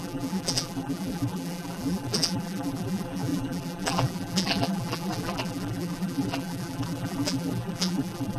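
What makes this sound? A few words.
computer mouse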